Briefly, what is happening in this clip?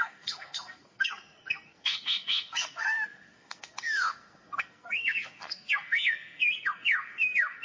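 Bird-of-paradise calling: quick runs of loud, falling whistled notes, mixed with harsh squawks and sharp clicks.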